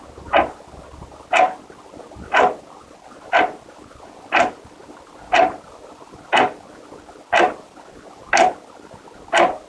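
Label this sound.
clock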